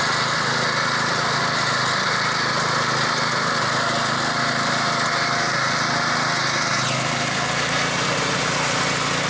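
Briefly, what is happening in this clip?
KAMCO walk-behind crop reaper running steadily under load as it cuts through a dry crop, its small engine and cutter making a continuous mechanical drone.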